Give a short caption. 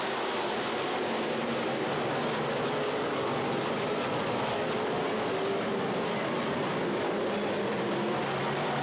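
A pack of dirt-track stock cars racing around the oval, their engines running together in a loud, steady drone.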